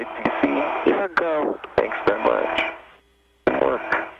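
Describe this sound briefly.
Spacewalk radio voice loop: speech over a narrow, tinny radio channel in keyed transmissions that start and cut off abruptly, with short silent gaps holding a faint steady hum.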